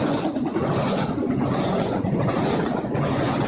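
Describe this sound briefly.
Double-stack container freight train rolling across a steel trestle bridge.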